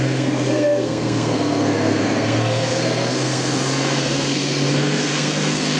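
Pulling tractor's engine under full load dragging the weight sled, a steady loud drone whose pitch dips slightly about one and a half seconds in and then holds.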